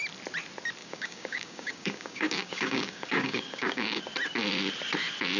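Juvenile little red flying-fox snuffling: short, noisy breaths through a swollen, congested nose, a little over two a second from about one and a half seconds in, the last ones longer. Faint small clicks of her feeding at the syringe come before.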